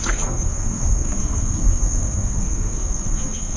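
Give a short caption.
Insects droning steadily at a high pitch over a low steady rumble.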